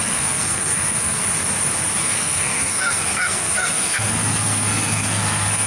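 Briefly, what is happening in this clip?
Steady high-pitched insect drone.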